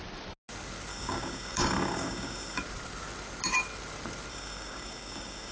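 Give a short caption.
Wooden chopsticks clinking against a glass bowl while pressing bread into beaten egg.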